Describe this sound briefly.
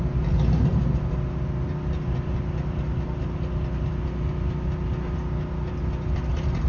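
Monster truck engine idling with a few short throttle blips.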